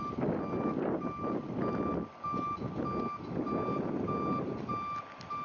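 A truck's reversing alarm beeping steadily, about three beeps every two seconds, over a loud, rough rumbling noise that dips briefly about two seconds in.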